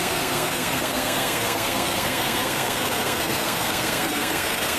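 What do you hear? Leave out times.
Waterfall pouring off a rock overhang and splashing onto the rocks below.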